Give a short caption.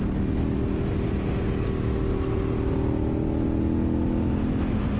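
Aprilia Tuono V2's V-twin engine heard from on board while riding, its pitch climbing under acceleration and dropping back again and again through the bends.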